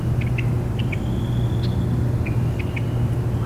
Greentree Park, Kirkwood, Missouri, USA - Greentree Park Red-winged Blackbirds
Sounds of spring with calls of red-winged blackbirds at dusk in this wetland park. Also the sounds of other birds, chorus frogs and power substation.